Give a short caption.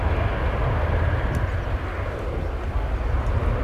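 Jet airliner's twin turbofan engines at takeoff power as the plane rolls down the runway and climbs away: a steady, heavy rumble that eases slightly as it recedes.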